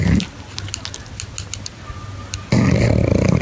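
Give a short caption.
A black pug's breathing and mouth noises.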